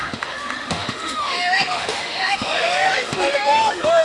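Several high-pitched young voices calling out and cheering at once, overlapping and growing louder through the second half. A few sharp claps or knocks cut through them.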